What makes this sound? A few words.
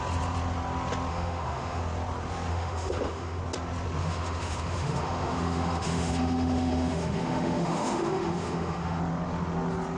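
cleaning machine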